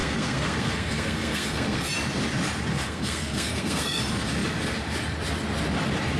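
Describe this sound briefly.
Covered hopper cars of a freight train rolling past: a steady rumble of steel wheels on rail with repeated clicking as the wheels cross rail joints.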